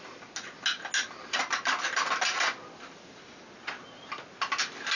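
Mossberg 500 pump shotgun's steel receiver and small parts clicking and clinking as it is stripped by hand. A scattered run of sharp clicks in the first three seconds, then a few more near the end.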